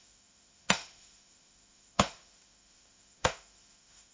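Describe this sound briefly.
Steady high-pitched insect drone.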